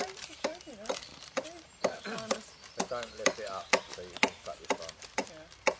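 Knife whittling a wooden bow drill spindle: a run of short, sharp cuts, about three a second and unevenly spaced, as the end is carved into a taper.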